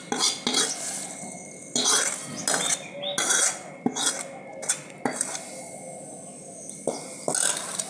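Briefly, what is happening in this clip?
Steel spoon scraping and clinking against a kadhai and a bowl as cooked halwa is served out. A few single clicks come first.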